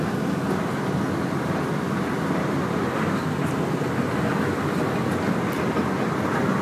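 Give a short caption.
Disneyland Mark VII monorail running at speed, heard from inside its open rear car: a steady rushing rumble of its rubber tyres on the concrete beam mixed with air streaming past the open side.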